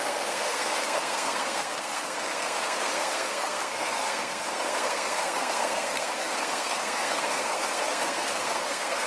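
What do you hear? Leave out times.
Stream water pouring over a low ledge and churning into white foam, a steady rushing and splashing noise.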